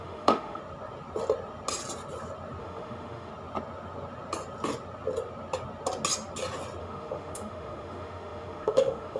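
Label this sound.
rice paddle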